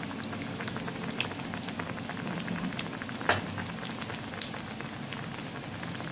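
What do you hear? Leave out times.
A black-eyed pea vada deep-frying in hot oil: a steady bubbling sizzle with many small scattered pops and crackles.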